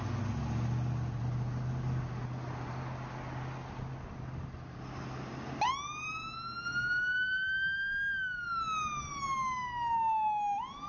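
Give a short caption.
A fire truck's diesel engine rumbling as it pulls away.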